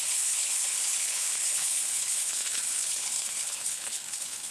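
Hot water poured from a kettle into a hot wok of oil and fried ginger slices, hissing loudly as it hits the oil and boils up, with crackling in the second half.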